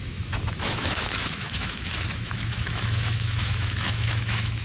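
Dry leaf litter and twigs on the forest floor rustling and crackling as they are disturbed, with scattered small snaps; the rustling is thickest about a second in.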